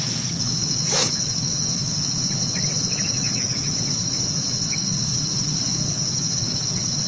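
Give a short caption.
Insect chorus of steady, high-pitched trills over a low steady rumble.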